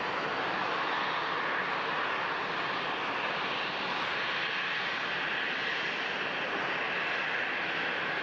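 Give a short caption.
Aircraft engines running with a steady, loud rushing noise and a faint high whine.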